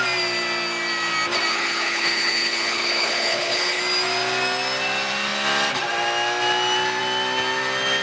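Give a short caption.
Porsche 992 GT3 Cup car's 4.0-litre flat-six racing engine heard inside the cockpit at full throttle, rising in pitch and dropping sharply at each upshift.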